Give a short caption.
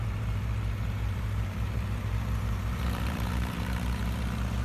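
Mahindra Arjun 555 DI tractor's four-cylinder diesel engine running steadily under load, driving a straw reaper (tuddi machine) that is chopping wheat stubble into straw.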